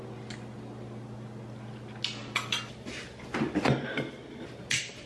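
Aluminium drink can handled on a countertop, its ring-pull worked open: a string of sharp metallic clicks and taps, the loudest with a short hiss just before four seconds in. A low steady hum fades out about three seconds in.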